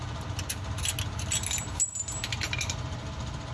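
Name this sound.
metal clinking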